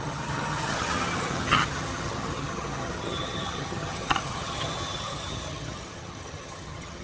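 Steady road traffic noise from passing vehicles that fades slightly toward the end, with two short clicks, about one and a half seconds in and near the middle.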